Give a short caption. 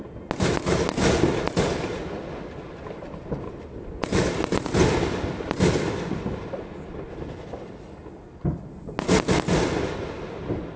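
Fireworks going off overhead.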